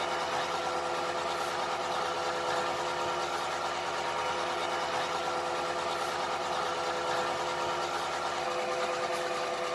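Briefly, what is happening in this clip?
Concrete mixer running steadily, its motor and turning drum giving a constant mechanical hum.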